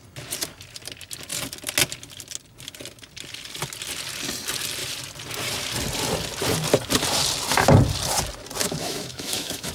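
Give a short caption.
A roll of reflective bubble-foil insulation crinkling and rustling as it is unrolled and pressed against a window. Scattered knocks and taps come through.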